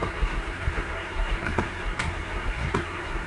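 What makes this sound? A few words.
computer mouse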